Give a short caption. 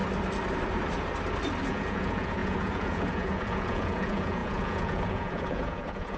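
An IMT tractor's three-cylinder diesel engine idling steadily, heard from inside the cab.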